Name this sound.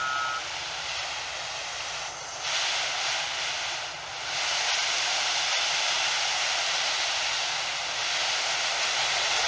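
truck engine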